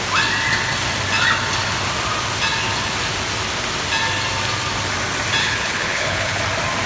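Steady rush of water pouring from a water-park play structure and splashing into a shallow pool, with a few short high-pitched children's voices rising over it.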